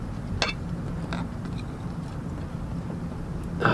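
Two light clicks as the lower-unit drain screw is worked loose from an outboard's gearcase, over a low steady hum. A short pitched sound comes near the end.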